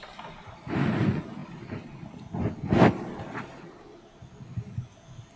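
Rustling and bumps of people sitting down, with a sharp knock a little after two and a half seconds in.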